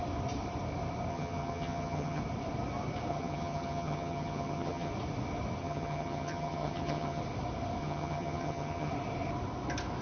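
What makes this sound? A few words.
deep frying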